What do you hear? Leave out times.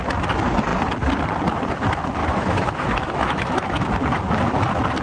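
Old ICF passenger coach running at speed, heard from on board: a steady rush of wind and rumble of wheels on rail, with scattered clicks.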